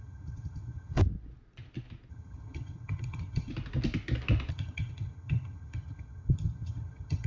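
Typing on a computer keyboard: a run of uneven keystrokes. A single sharp, loud knock comes about a second in and is the loudest sound.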